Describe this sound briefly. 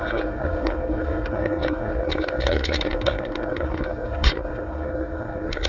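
Riding a bicycle, recorded from a camera on the bike: a steady low wind rumble on the microphone, with frequent irregular rattles and clicks as the bike and its mounted camera jolt over the tarmac.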